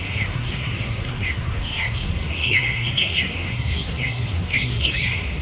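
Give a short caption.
A dense chorus of birds chirping, many short quick calls overlapping, over a steady low background rumble.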